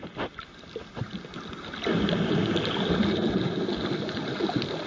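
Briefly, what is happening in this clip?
Underwater sound picked up by a snorkeler's camera.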